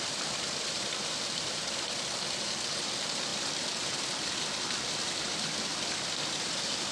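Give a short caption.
Heavy rain falling steadily on roofs and trees.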